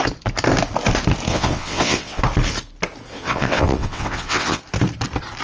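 Foil trading-card packs crinkling and rustling as they are handled and pulled from a cardboard box, with many small clicks and knocks, and a short pause a little before the middle.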